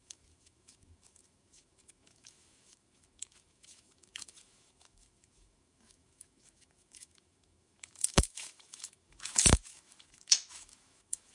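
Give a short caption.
Fingers poking, pressing and squeezing thick slime, making sharp wet clicks and pops as trapped air is squeezed out.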